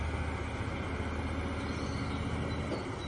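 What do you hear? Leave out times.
Heavy truck diesel engine running with a steady low drone, pulling a loaded lowboy trailer, with a few faint high squeaks.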